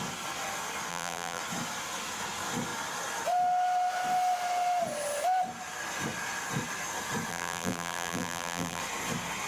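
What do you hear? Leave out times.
Hudswell Clarke 0-6-0T steam tank locomotive.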